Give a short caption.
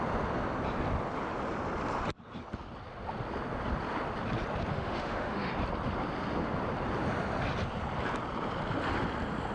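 Rushing whitewater of a river rapid heard from an inflatable kayak running it, with wind buffeting the microphone.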